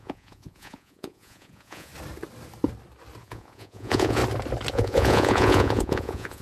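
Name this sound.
plastic bag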